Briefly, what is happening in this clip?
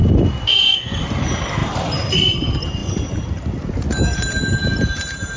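Busy road traffic: motor engines rumbling.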